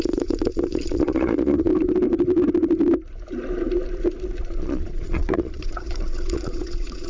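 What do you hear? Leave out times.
Underwater sound of a snorkel dive: water sloshing and gurgling against the submerged camera, with a steady low hum and many small clicks.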